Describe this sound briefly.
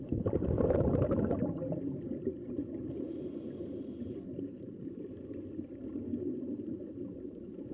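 Underwater recording of a scuba diver breathing through a regulator.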